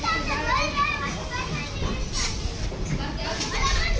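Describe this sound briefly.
Children's voices chattering and calling in the background, high-pitched and overlapping.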